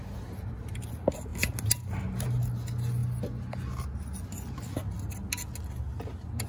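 Scattered light clicks and scrapes of handling in an engine bay, over a low steady hum that swells briefly a couple of seconds in.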